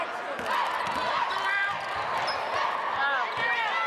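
Basketball being dribbled and bouncing on a hardwood court, with sneakers squeaking in short high squeals as players cut and stop. Voices of players and spectators are heard throughout.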